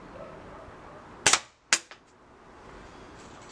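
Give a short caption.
Air rifle being fired: sharp cracks.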